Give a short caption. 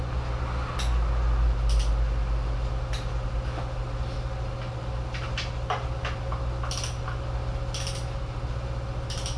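Click-type torque wrench on oil pan bolts.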